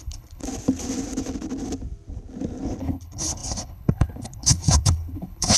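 Crunching steps in snow and rustling close to the microphone, with several sharp clicks and knocks in the second half.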